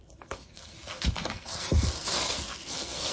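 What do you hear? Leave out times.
Plastic bag and face-mask packets rustling and crinkling as they are handled.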